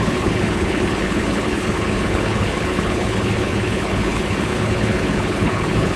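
Small boat's gasoline motor running steadily under way at cruising speed, a constant drone mixed with wind and the rush of the wake.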